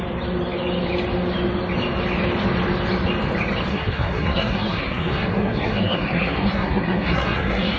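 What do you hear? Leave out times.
Birds chirping over a steady low outdoor rumble with a faint hum.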